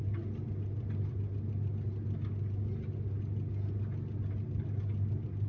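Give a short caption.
1984 Parnall Autodry tumble dryer running, its motor and drum giving a steady low hum that does not change.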